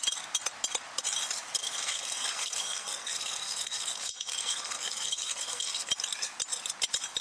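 Metal spoon stirring a dry powder mix of baking soda and xylitol in a glass bowl, scraping and clinking against the glass in many quick, irregular clicks.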